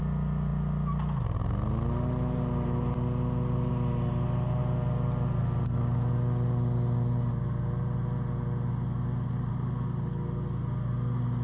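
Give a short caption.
Engine of a Scag V-Ride 2 stand-on mower running steadily.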